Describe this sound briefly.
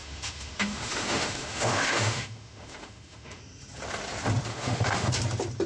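A large woven plastic sack rustling and scraping as it is lifted and shifted on a brick floor, in two loud stretches with a few knocks.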